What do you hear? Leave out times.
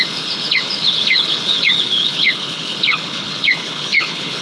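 Golden eagle chick giving repeated food-begging calls.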